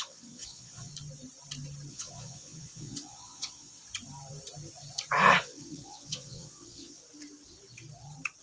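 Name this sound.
tamarind pods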